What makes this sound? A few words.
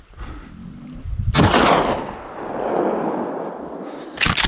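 gunshot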